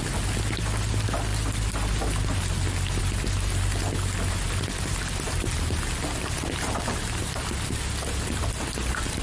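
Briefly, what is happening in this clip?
Steady rain.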